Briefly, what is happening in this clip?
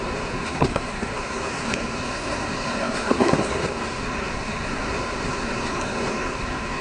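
Small waves washing on a sandy shore with a steady hiss of wind and water, and a few brief rustles.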